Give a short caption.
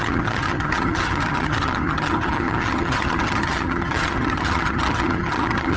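Jet ski running steadily at speed: a constant engine and jet-pump drone mixed with rushing water and crackling spray from the wake.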